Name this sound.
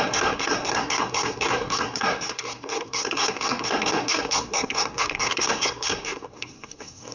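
ratchet wrench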